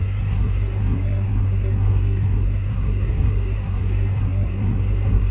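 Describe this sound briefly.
Narrowboat's diesel engine running steadily under way, a constant low hum with a steady pitch.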